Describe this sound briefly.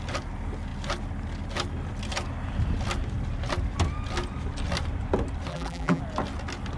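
Boat motor running steadily under way, with frequent short sharp knocks over it.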